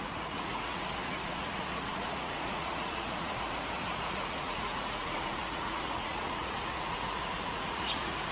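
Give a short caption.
Steady hum of distant road traffic.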